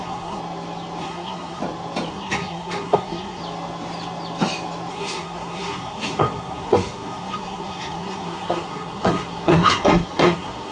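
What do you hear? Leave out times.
Scattered knocks and taps from carpentry work on wooden boards.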